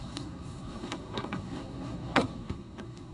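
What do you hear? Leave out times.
Plastic clicks and knocks from the windshield cowl panel and its clips being handled.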